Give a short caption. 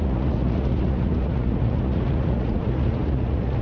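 Triumph Tiger 1200 motorcycle cruising at motorway speed.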